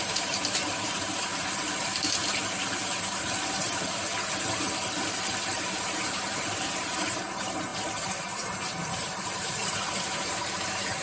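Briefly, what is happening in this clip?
Kitchen faucet running in a steady stream, splashing over celery stalks held under it for rinsing.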